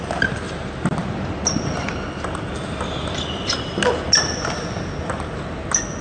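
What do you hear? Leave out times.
Table tennis rally: the ball clicks back and forth off rackets and table, with short high squeaks from the players' shoes on the court floor.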